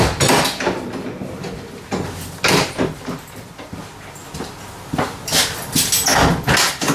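Sharp door-like knocks and clatters in three clusters: at the start, about two and a half seconds in, and again from about four and a half to six and a half seconds in.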